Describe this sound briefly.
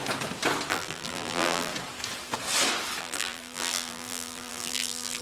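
Wet hatahata (Japanese sandfish) being swept by hand across a wet wooden sorting table and dropped into plastic baskets, making irregular watery splashes and slaps. A low steady hum runs underneath.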